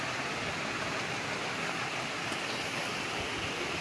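Steady, even hiss-like background noise with no distinct events.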